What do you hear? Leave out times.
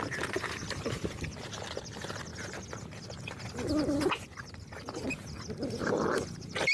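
A pack of dogs eating together from a shared metal bowl.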